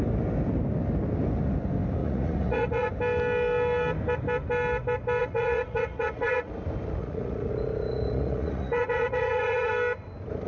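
A vehicle horn honking over the steady rumble of a motorcycle ride in traffic: a honk about two and a half seconds in, then a string of quick short beeps lasting about three seconds, and later one steady honk about a second long.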